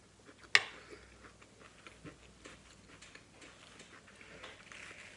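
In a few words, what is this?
chewing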